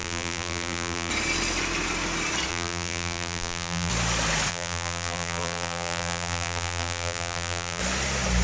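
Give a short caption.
Volvo XC70 D5 turbodiesel engine revving up and down repeatedly as the car drives through deep mud and water. Its off-road tyres churn and splash the muddy water.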